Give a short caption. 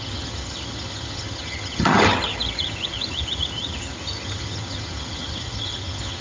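Sharp wooden cracks from branches and logs being worked on a brush pile: four separate hits, irregularly spaced.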